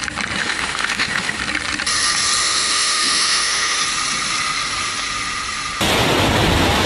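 Hurricane storm ambience in three abrupt segments: a crackling patter of wind-driven rain, then a steady hiss of a vehicle on a rain-soaked street, then, about six seconds in, louder wind and breaking surf.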